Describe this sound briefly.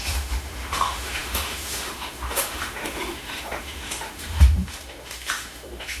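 Close-miked chewing and mouth noises of people eating shrimp and fish: an irregular run of small clicks.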